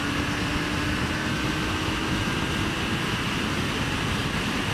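Sport motorcycle ridden at highway speed: a steady rush of wind on the microphone over the engine's drone, with a faint steady engine tone that fades about halfway through.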